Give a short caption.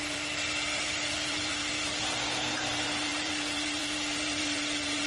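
CNC router running: a steady motor whir holding one constant pitch over an even hiss.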